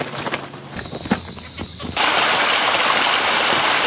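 Rustling and small knocks of gear being handled and packed into a bag, then, about two seconds in, an abrupt switch to the steady rush of a shallow stream running over rocks.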